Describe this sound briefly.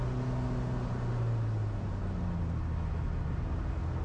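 Tuned 250 bhp diesel SEAT Ibiza engine heard from inside the cabin, driven hard, over steady road and tyre noise. Its note stays strong but steps up and down several times.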